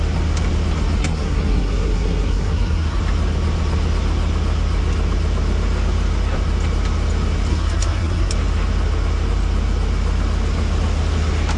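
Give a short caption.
Helicopter cabin noise: a loud, steady low drone of engine and rotor that does not change, with a few faint clicks.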